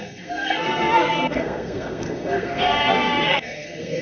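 A goat bleating, with one long call about three seconds in.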